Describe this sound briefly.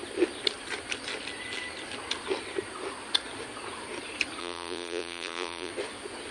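Close-up eating sounds of a meal eaten by hand: chewing with wet lip smacks and small mouth clicks, and fingers mixing rice on the plate.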